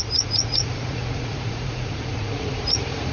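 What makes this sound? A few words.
bird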